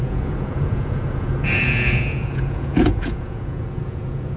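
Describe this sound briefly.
Steady low hum of automatic car wash equipment, heard from inside a car's cabin.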